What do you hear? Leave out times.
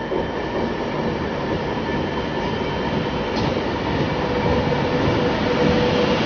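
Avanti West Coast Class 390 Pendolino electric train running close past along the platform.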